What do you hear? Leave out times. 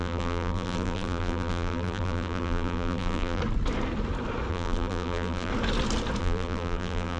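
Mountain bike ridden fast over a loose, rocky dirt trail: wind rushing over the camera microphone, tyres crunching on gravel, and the bike rattling with many small clicks and knocks over the rocks.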